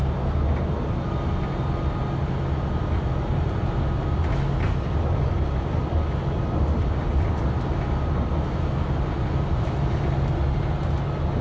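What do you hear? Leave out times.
Inside a moving Volvo B9TL double-decker bus: the rear-mounted six-cylinder diesel drones steadily under road and tyre noise.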